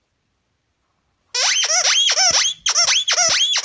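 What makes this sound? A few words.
squeaky toy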